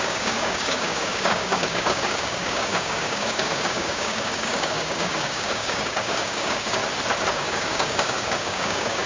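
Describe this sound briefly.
Steady rain falling: a constant even hiss with frequent sharp ticks of single drops landing close by.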